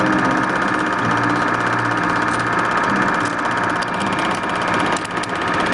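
Cine film projector running: a steady mechanical whirr with a fast, even clatter.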